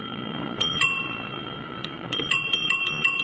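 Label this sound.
bicycle bell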